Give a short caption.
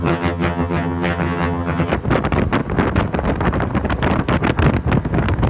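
Wind buffeting the microphone aboard a speedboat running at speed, with the boat's engine and rushing water mixed in underneath.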